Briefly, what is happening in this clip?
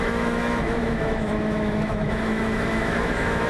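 Peugeot 206 Group A rally car's four-cylinder engine running hard, heard from inside the cabin.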